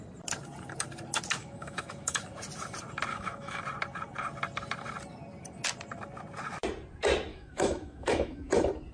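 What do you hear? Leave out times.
Metal-on-metal tapping on the crankcase of a small four-stroke water pump engine as it is worked apart.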